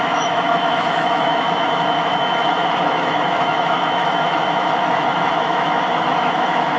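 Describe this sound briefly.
82 class diesel-electric locomotive moving slowly, its diesel engine running steadily and getting gradually louder as it comes closer.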